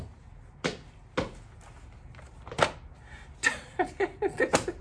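A woman's voice making breaths and short wordless sounds, then a quick run of short voiced sounds near the end.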